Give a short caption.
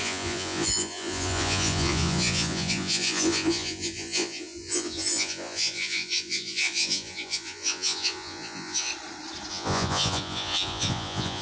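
Hand tools and steel parts clinking and tapping during work on a truck trailer's axle hub.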